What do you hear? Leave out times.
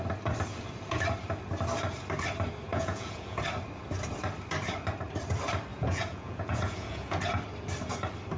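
A utensil stirring and scraping in a pan, turning scored boiled eggs through thick masala as it fries, with light sizzling. The spoon clicks irregularly against the pan.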